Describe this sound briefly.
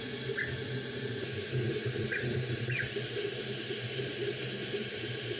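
FLSun V400 delta 3D printer running a print: a steady hiss and hum from its cooling fans, with short high whirring chirps now and then from its stepper motors as the printhead moves.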